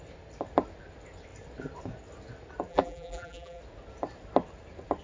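Brightness buttons on a Sig Romeo 5 red dot sight clicking as the dot is stepped up through its brightness settings. It is a string of about seven faint, short clicks, spaced unevenly.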